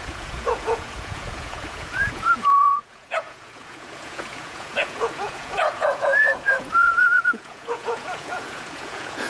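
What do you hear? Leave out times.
Dogs barking in short bursts, again and again, with a few brief high gliding calls between the barks.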